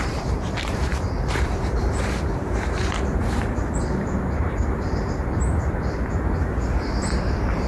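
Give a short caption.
Footsteps of someone walking outdoors, over a steady low rumble of wind on the microphone.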